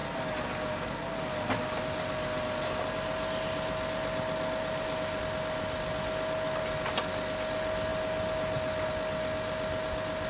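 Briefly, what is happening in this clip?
Timber lorry running with its hydraulic log-loader crane at work: a steady engine-and-pump drone with an even high whine over it. A few sharp knocks of logs being handled break through.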